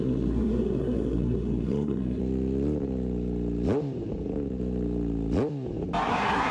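Kawasaki Z H2's supercharged inline-four idling through an SC-Project aftermarket muffler. It is blipped lightly twice, then revved sharply twice, each rev rising and dropping back quickly. Near the end a loud rushing noise comes in over it.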